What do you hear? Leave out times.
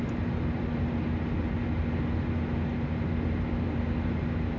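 Steady in-flight cabin noise of a Boeing 737-800 heard from a window seat over the wing: a constant rush of air and the hum of its CFM56-7B turbofan engines.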